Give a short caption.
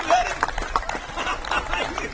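Players calling out to each other during a youth football match, with many short taps and knocks scattered throughout.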